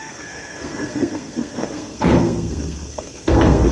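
A metal door banging sharply once about two seconds in, then rattling for about half a second near the end as it is shoved.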